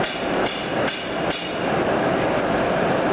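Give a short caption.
O-M vertical boring mill running with its table and a large steel ring spinning, a steady mechanical din.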